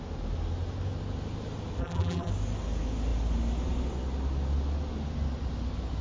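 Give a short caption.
Cars driving past on a city street.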